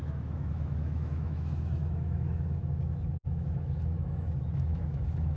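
Steady low rumble of a car's engine and road noise heard from inside the moving car. A held car-horn note cuts off just after the start, and the sound drops out for an instant a little past halfway.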